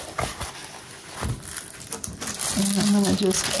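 Plastic film crinkling and crackling as a rolled diamond painting canvas is handled and unrolled.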